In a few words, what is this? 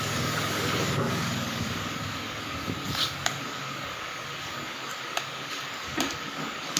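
road traffic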